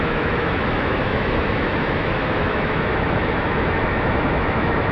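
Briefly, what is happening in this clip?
ZMR250 quadcopter's brushless motors and propellers in flight, recorded by the camera mounted on the quad: a loud, steady rushing noise with a faint whine that wavers slightly in pitch.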